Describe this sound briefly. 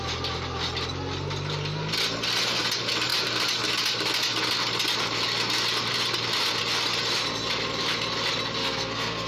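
Tractor diesel engine running steadily, powering a mounted post-hole auger rig.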